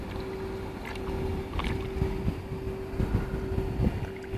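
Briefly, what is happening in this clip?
Wind and handling noise buffet the microphone over a steady hum.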